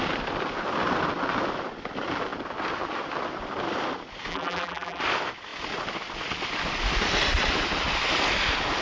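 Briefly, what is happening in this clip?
Skis sliding and scraping over packed, tracked snow: a rushing hiss that swells and fades as the skier turns and brakes. Wind buffets the microphone.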